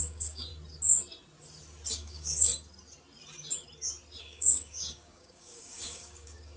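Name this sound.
bird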